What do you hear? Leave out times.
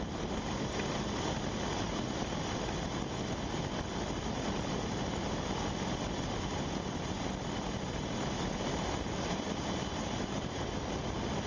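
Subaru-engined VPM M16 gyrocopter in flight: the pusher engine and propeller running steadily, mixed with the rush of wind over the open cockpit.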